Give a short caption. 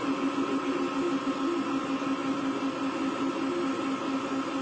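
CNC lathe machining inside a metal cylinder with a small collet-held cutting tool.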